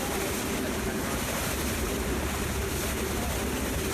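Wind buffeting the microphone on the open deck of a moving ferry, over the rush of water pushed aside by the hull, with a faint steady hum underneath.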